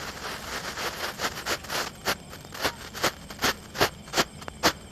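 Jumbo Flash ground-fountain firework burning: a hiss as it catches, then sputtering in sharp, evenly spaced pops about three times a second as it throws out sparks.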